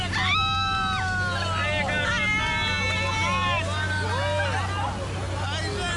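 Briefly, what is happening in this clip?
Single-engine skydiving plane's engine and propeller at takeoff power, heard inside the cabin as a loud, steady low drone through the takeoff roll and lift-off.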